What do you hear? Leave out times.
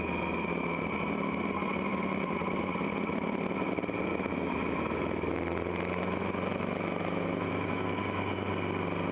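Motorcycle engine running while riding, its note dropping and rising as the bike slows for bends and speeds up again.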